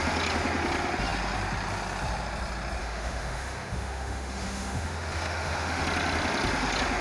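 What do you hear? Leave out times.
Tractor diesel engine running steadily as the tractor drives over a thick layer of rice straw, threshing the paddy under its wheels.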